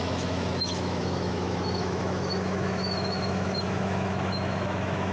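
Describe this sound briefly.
Caterpillar D6R XL bulldozer's diesel engine running under load.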